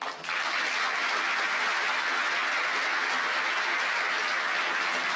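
A whistle blows briefly, the signal that the minute is up and the round is over. About half a second in, a studio audience breaks into steady applause.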